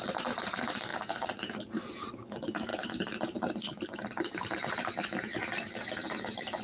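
Water bubbling in a bong as smoke is drawn through it, a dense rapid crackling gurgle, with one sharp click about four seconds in.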